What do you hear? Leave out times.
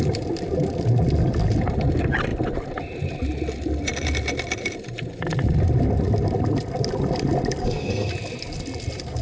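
Scuba divers' breathing through their regulators heard underwater.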